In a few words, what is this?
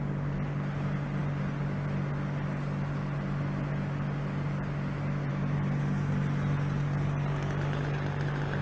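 engine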